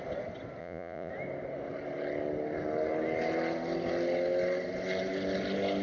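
2009 Honda Civic Si's 2.0-litre four-cylinder engine accelerating, its pitch rising steadily for several seconds, then falling abruptly near the end.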